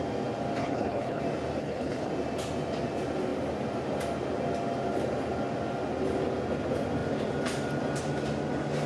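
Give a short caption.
Volvo B5TL double-decker bus on the move, heard from inside on the upper deck: the Volvo D5K-240 four-cylinder diesel and Voith Diwa automatic gearbox drone steadily, with whining tones that slowly shift in pitch and scattered light clicks and rattles from the body.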